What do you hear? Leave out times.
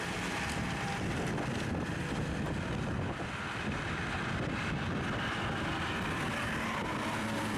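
Highway traffic passing close by: semi trucks and cars, a continuous tyre and engine noise that swells and eases as vehicles go by, with a few tones dropping in pitch as trucks pass. Some wind on the microphone.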